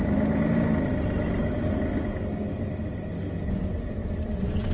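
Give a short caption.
Setra S415 NF bus's diesel engine running under way, its pitch rising and falling several times as the bus accelerates and eases off, with a steady high whine over it.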